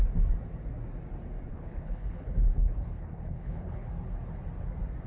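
Car cabin noise while driving slowly: a steady low rumble of engine and tyres, with low thumps about half a second in and again about two and a half seconds in.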